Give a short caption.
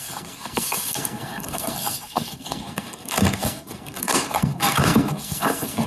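Cardboard box being handled and its tabbed flap worked open: scattered taps and knocks of fingers and cardboard.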